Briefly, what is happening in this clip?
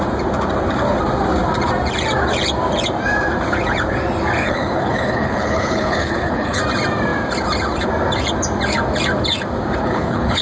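Budgerigars chirping and chattering: many short high chirps and warbled gliding calls, over a steady low rumbling noise.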